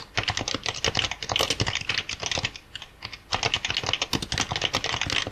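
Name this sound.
computer keyboard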